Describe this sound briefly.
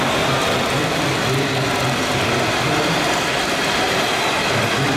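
Small electric motors and hydraulics of 1/14-scale RC construction models running.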